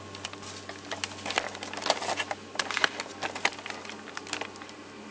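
Handling noise: irregular crackling clicks and rustling as the camcorder is moved about, over a steady low hum.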